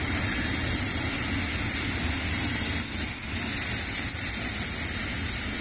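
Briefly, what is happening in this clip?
SM42 diesel locomotive running with a steady engine drone as it hauls a train of hopper wagons past, growing steadily louder.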